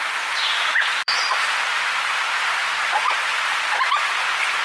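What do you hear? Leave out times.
Badgers chittering.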